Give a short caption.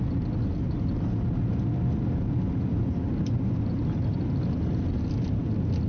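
Steady low rumble of jet engine and airflow noise inside the economy cabin of a Boeing 787-8 airliner, unchanging throughout.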